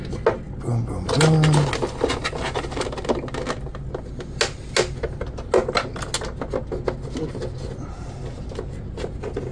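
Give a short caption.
Hands working on small parts of an RC boat's electrics and cooling lines: scattered sharp clicks and taps of plastic and metal parts.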